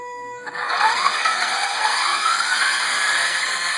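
Small brushed DC motors of an Arduino RC car running in reverse through an L298N motor driver. A steady whine starts, then under a second in the motor whir comes in, rising in pitch as the motors speed up, and holds steady at speed.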